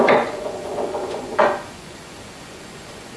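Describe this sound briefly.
Foosball table rods sliding and rattling in their bearings and the plastic players clacking as a kitten moves across them.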